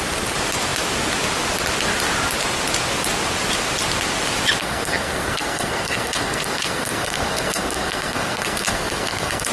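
Lock pick raking and setting the pin tumblers of a Brinks padlock: small sharp metallic clicks, irregular and sparse at first, then coming thick and fast through the second half.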